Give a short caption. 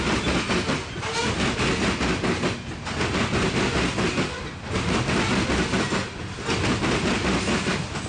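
Freight cars rolling past at a steady speed, their steel wheels rumbling and clattering on the rails.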